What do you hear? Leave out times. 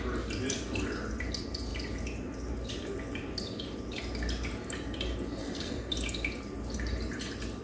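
Aquarium water circulating: a faint steady trickle with many scattered drips and small splashes over a low steady hum.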